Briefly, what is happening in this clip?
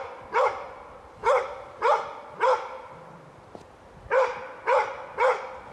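Hunting dog bay-barking at a wild boar, holding it at bay.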